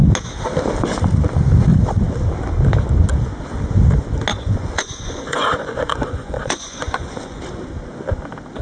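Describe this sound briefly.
Hammer striking a steel chisel to cut a notch into a wooden fence post for a stay.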